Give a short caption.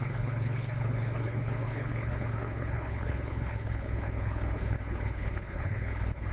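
Triumph Bonneville T120 parallel-twin engine running at road speed under the rider.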